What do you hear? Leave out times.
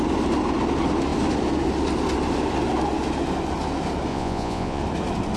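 A New Super Manku paddy thresher running under load while rice is threshed through it: a loud, steady mechanical rattle and whir of the drum and fan, with grain pouring out.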